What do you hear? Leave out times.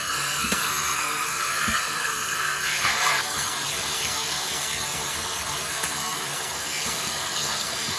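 Vacuum cleaner running, its hose nozzle sucking crumbs and debris out of a dismantled toaster's chassis and element frame: a steady rushing hiss of air.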